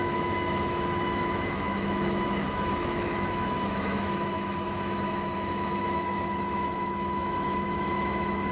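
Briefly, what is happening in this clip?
Steady on-board noise of the aircraft making the overflight: an even roar with several constant whining tones that do not change in pitch.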